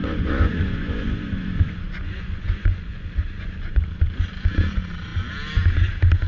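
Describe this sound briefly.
Youth ATV engine being ridden hard, its pitch rising and falling constantly with throttle and gear changes.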